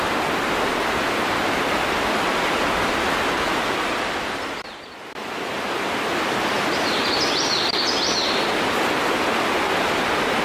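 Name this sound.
background noise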